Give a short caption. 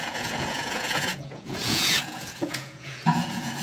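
Wood rubbing and scraping in irregular strokes of hand work on a wooden sliding cupboard, with a few sharp knocks between them.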